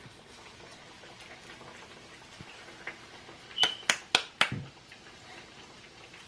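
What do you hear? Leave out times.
Hands patting a ball of masa dough back and forth between the palms to flatten it into a gordita.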